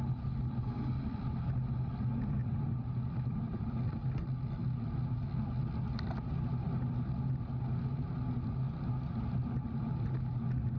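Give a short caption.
A motor vehicle's engine running at a steady speed, a constant low drone.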